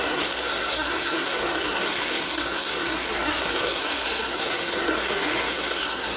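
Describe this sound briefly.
Small electric paper shredder running steadily, its motor whining as the cutters grind through a long strip of fanfold paper being pulled into them.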